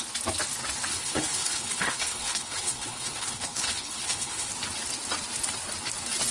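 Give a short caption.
Scrambled eggs frying in hot oil in a non-stick pan, being browned crisp.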